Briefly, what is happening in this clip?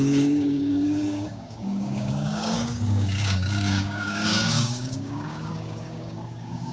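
Autocross race cars of the 2000 cc class running hard on a dirt track. The engines rev up and drop off again and again as the drivers shift and lift through the bends, with tyres scrabbling on the loose surface.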